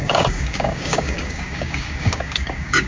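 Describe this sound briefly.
Small mouth sounds, clicks and rustles of a person eating chicken nuggets fast.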